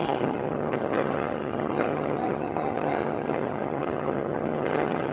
"New Year night in the time of COVID19": soundscape.
Chapter CL of Ascolto il tuo cuore, città. I listen to your heart, city
Monday December 28th 2020. Fixed position on an internal terrace at San Salvario district Turin, about seven weeks of new restrictive disposition due to the epidemic of COVID19.
Start at 11:46 a.m. end at 00:46 p.m. duration of recording 01:00:00
Piemonte, Italia, December 2020